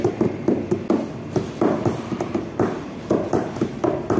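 Irregular light taps and clicks of a smartphone being handled in the hand and turned over, about four a second.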